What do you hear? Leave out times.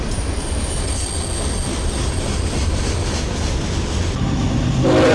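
Diesel freight locomotives passing with a steady low rumble.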